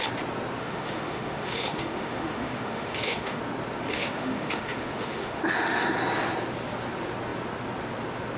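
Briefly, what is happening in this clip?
Scissors snipping through polyester batting.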